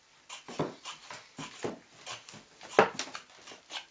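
Knife whittling a wooden figure: short scraping cuts at irregular intervals, the loudest about a second in and again about three seconds in.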